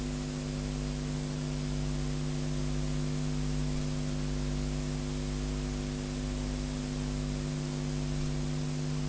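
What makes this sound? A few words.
electrical hum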